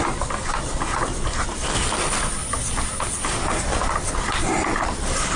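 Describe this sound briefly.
Screwdriver turning a screw into the plastic housing of a Dyson V10 cordless vacuum, with irregular small clicks and scrapes of the tool and the plastic being handled.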